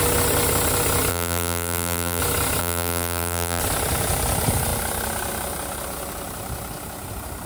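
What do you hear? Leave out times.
Mitsubishi 6D15 turbo-diesel inline-six idling steadily, heard from the open rear engine compartment.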